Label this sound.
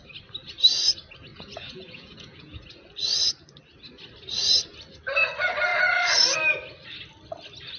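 peacock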